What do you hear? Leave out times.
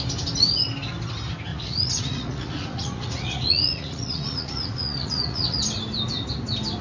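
Red siskins chirping and twittering almost without pause, many quick high chirps and short trills, over a steady low hum.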